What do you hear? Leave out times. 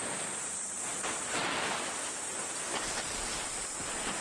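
Tarp fabric rustling and crumpling as it is pulled out of its stuff sack and shaken out.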